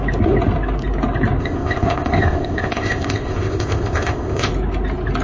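Hands handling cables and plastic parts inside an opened laser printer: scattered light clicks and rattles over a low hum. A slightly louder click comes about half a second in and another near the end.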